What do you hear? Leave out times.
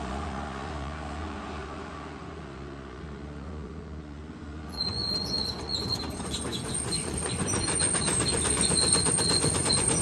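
Volvo ECR145D excavator's diesel engine running steadily as the machine works its way off a trailer.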